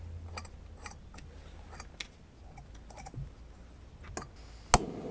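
Light metallic clicks and ticks of a backpacking canister stove being handled and assembled on its gas canister, with one sharper click about four and a half seconds in.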